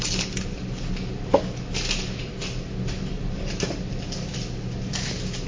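Foil booster pack wrapper crinkling and trading cards being handled, in short irregular rustles, with one sharp click about a second in. A steady low hum sits underneath.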